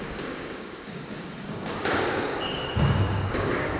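Squash rally: the ball cracks off rackets and smacks into the court walls several times, with court shoes squeaking on the wooden floor.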